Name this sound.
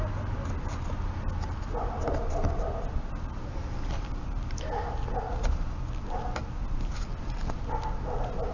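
dog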